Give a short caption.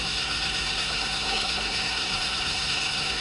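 Maxtor 8051A 41 MB hard drive seeking continuously under a head-movement test: a rapid, even stream of head clicks over a steady whine from the spindle, whose bearings are noisy.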